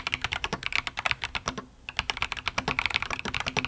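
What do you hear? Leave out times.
Typing on a Yunzii Keynovo IF98 gasket-mounted 98% mechanical keyboard with its stock custom linear switches and no mods: a fast, continuous clatter of keystrokes, broken by a few short pauses.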